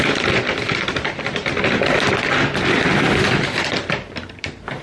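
Brown paper takeaway bags rustling and crinkling as they are handled and pulled apart: a dense crackle of paper that thins out to a few separate crackles about four seconds in.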